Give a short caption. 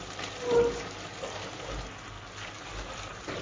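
Mushroom curry with potato and chana frying in a wok, sizzling, while a spatula stirs and scrapes the pan.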